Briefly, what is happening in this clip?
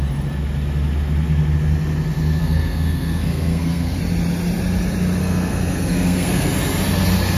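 Class 222 Meridian diesel multiple unit pulling out and accelerating past, its underfloor diesel engines running hard with a low drone whose pitch climbs as it picks up speed. Wheel and running noise swell as it passes.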